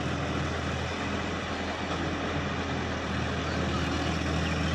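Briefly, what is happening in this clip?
Sonalika DI-50 RX tractor's diesel engine running steadily under load as its rotary tiller churns through a flooded, muddy field.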